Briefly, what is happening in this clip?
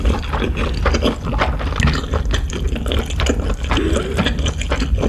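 Close-miked eating of saucy spaghetti and chewy rice cakes with chopsticks: irregular wet chewing, smacking and slurping of noodles.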